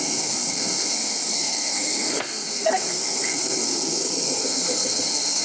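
A 7-iron strikes a golf ball from a toe-down slope about two and a half seconds in: one sharp click. The shot was hit fat, the club catching the ground before the ball, and pulled left. Insects keep up a steady high buzzing chorus throughout.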